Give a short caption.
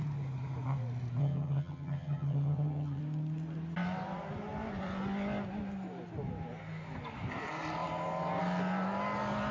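Rally car engines revving hard and changing gear as cars drive a tight, twisting stage. The engine note keeps rising and falling, and several accelerations and lifts are heard one after another.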